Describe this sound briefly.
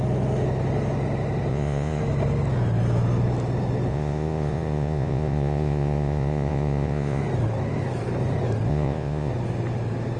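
Honda Gold Wing motorcycle's flat-six engine running steadily at low speed as the bike rolls slowly along, a continuous low hum.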